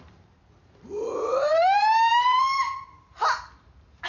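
A woman's voice makes one long siren-like wail that climbs steeply in pitch, levels off and is held for about two seconds before stopping. A brief sharp sound follows just after it.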